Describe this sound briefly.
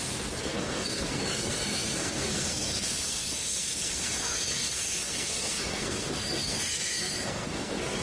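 Freight cars of a passing freight train rolling by at speed: a steady rumble and clatter of steel wheels on rail, with thin high squealing tones from the wheels.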